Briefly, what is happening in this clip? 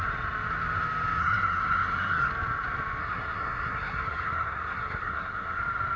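Motorcycle engine running at road speed, with wind and road rush, heard from a camera on the handlebars.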